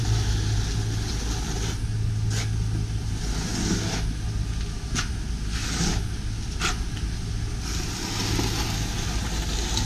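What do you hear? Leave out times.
A steady low rumble under scattered clicks and taps and short stretches of scraping, as a notched trowel spreads tile adhesive on a concrete slab.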